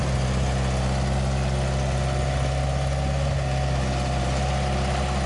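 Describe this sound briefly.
Bobcat S150 skid steer's Kubota V2403 four-cylinder diesel engine running.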